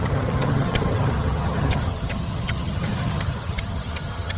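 A low, steady mechanical hum that fades about two seconds in, with scattered sharp ticks.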